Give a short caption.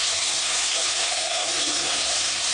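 Flour-dredged beef cubes sizzling steadily in hot olive oil as they sear, with a spatula stirring and turning them.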